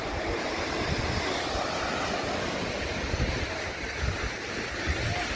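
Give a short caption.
Surf washing on a sandy beach, a steady rush, with wind gusting on the microphone in uneven low rumbles.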